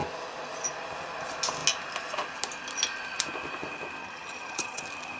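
Vargo Triad alcohol stove burning under a pot with a steady hiss, overlaid by scattered light clicks and ticks. A faint steady tone comes in about halfway through.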